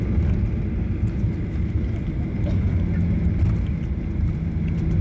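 Cabin noise of a Boeing 737-800 rolling out along the runway just after touchdown: a steady low rumble from the wheels and the engines, which run without reverse thrust. A faint steady hum joins about halfway through.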